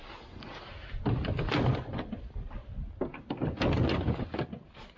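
Snow crunching and scuffing as someone moves around a snow-covered snowmobile in deep snow, with two louder spells of crunching, about a second in and again about four seconds in.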